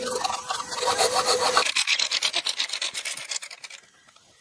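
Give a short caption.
Woodworking tools on a wooden block: fast, repeated scraping and rubbing strokes of wood being worked.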